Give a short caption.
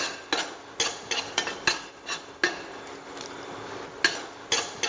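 Mustard seeds spluttering and popping in hot oil in a pan while a spoon stirs and knocks against it.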